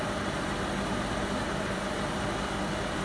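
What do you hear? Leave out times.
Steady machine hum with a low drone and an even hiss, unchanging throughout.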